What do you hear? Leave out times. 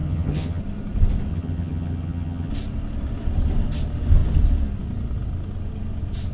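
TCV Karat city bus engine heard from inside the passenger cabin, running with a low rough rumble and a steady drone above it. The owner calls it an extremely broken engine sound.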